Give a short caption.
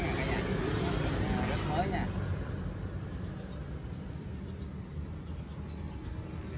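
Turbocharged diesel engine of a Kubota L1-33 tractor running steadily, heard close up at the open engine bay.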